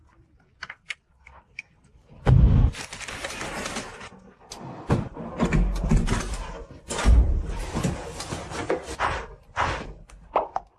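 Bedding being handled: a few soft clicks, then a soft thump about two and a half seconds in, followed by long stretches of fabric rustling with more soft thumps.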